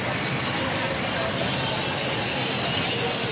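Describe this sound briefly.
Busy street traffic of motorcycles and cars running, with horns tooting now and then over a dense, steady din of road noise and people's voices.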